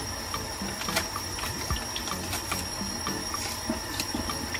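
Tap water running in a thin stream into a stainless steel sink, splashing on a pile of banana peels. Scattered small clicks and snaps come from green banana peel being pulled off by hand.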